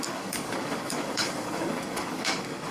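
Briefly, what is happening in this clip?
Irregular light metallic clicks and taps of a small wrench on the jointer cutterhead's blade bolts as the new knife is snugged down, about a dozen in all, over a steady faint background hum.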